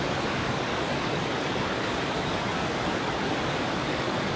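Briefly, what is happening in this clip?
Whitewater river rapids below Hogs Back Falls rushing steadily, a dense, even roar of churning water.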